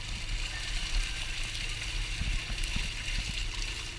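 Water splashing and churning as a mass of horse mackerel thrashes at the surface inside a net being hauled in beside a boat. A steady low hum runs underneath.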